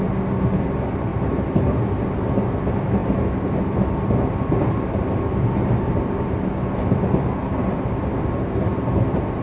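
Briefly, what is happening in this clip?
Running noise inside a JR East 211 series electric train: steady rumble of wheels on rail with a steady hum from its field-added-excitation-controlled DC traction motors, the train running at an even speed.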